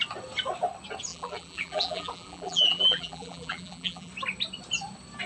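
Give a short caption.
Several songbirds in an aviary chirping and calling, with scattered short chirps and whistles.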